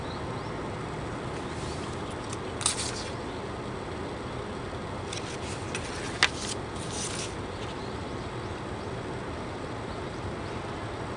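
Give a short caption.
Steady outdoor background hum like distant traffic.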